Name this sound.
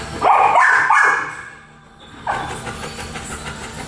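dog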